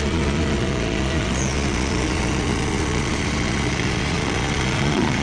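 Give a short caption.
Hyundai Robex R55-7 mini excavator's diesel engine running steadily.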